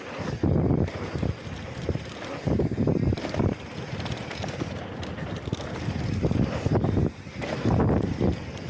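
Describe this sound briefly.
Mountain bike rolling fast down a dirt trail: wind buffeting the microphone in uneven gusts over the knobbly tyres running on loose dirt and gravel.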